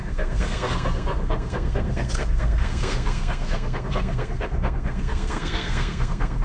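A doodle dog panting steadily, with a few sharp snips of grooming scissors as the fur on its ears is trimmed.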